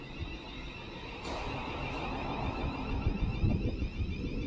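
Thameslink Class 700 electric multiple unit arriving at the platform and slowing. Its running gear rumbles on the track, growing louder as the coaches pass, over a steady high electric whine that sets in about a second in.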